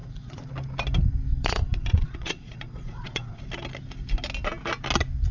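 Irregular clicks, taps and clinks of hard plastic and small metal parts being handled while a motorcycle fender eliminator and tail-light bracket is assembled. A steady low hum runs underneath and stops about halfway through.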